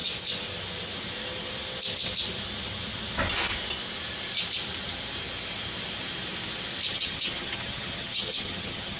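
Common tailorbird calling in six short bursts of two or three sharp high notes, over a steady high-pitched drone of insects. A brief rustle about three seconds in.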